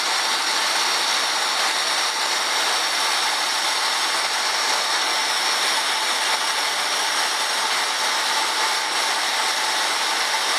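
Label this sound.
gas torch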